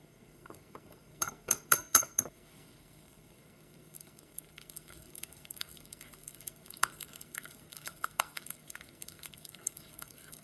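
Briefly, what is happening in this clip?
Wire whisk beating egg yolks and vegetable oil in a glass bowl.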